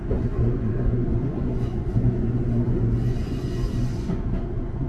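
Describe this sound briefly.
Electric train running along the track, heard from inside the front cab: a steady rumble of wheels on rail with a held hum and occasional clicks.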